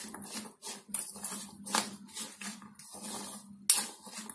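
Plastic spoon stirring boiled chickpeas with chopped onion, tomato and lemon juice in a stainless steel bowl: irregular wet scraping and squishing strokes, about two a second.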